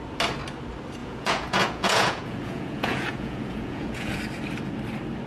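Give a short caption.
Water boiling in a stainless steel pan of eggs.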